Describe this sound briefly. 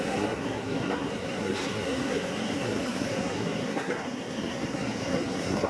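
A KiHa 40 diesel railcar under way, heard from inside its driver's cab: the steady running noise of the engine and of the wheels on the rails, holding an even level throughout.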